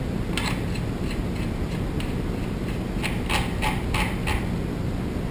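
Armsan A612 semi-automatic shotgun's magazine cap being screwed onto the magazine tube, clicking as it turns. There is one sharp click, a few faint ones, then a quicker run of about five clicks past the middle.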